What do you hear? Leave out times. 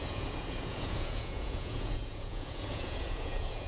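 Double-stack container cars of a freight train rolling by at speed: a steady rush of wheels on rail, with clanks and wheel squeal on the curve.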